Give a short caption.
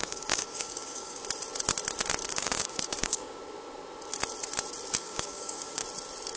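Stick arc welding on steel rebar: the electrode's arc crackling steadily.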